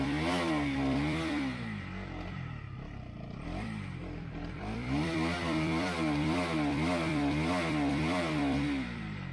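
Fuel-injected motorcycle engine revved in quick repeated throttle blips, the pitch rising and falling over and over, with a steadier lower stretch in the middle. It dies away near the end.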